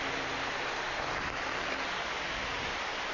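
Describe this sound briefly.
Waterfall spray crashing onto rock, a steady rush of water.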